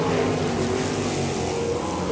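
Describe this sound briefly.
Several winged sprint cars' V8 engines racing on a dirt oval, pitch rising and falling as they lift and accelerate through the turns.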